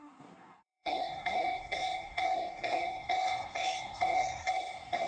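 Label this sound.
train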